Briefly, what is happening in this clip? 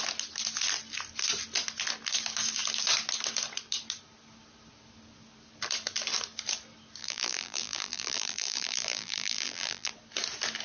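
Small clear plastic bag of rubber O-ring dampers crinkling as it is handled and opened. The crinkling comes in spells.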